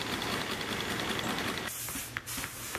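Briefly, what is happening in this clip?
Boot outsole stitching machine running steadily with a fast, even rhythm as it sews a lugged sole to the boot.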